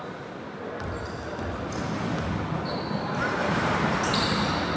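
Basketball game in a gym: sneakers squeaking sharply on the court and the ball bouncing, over the chatter of players and crowd.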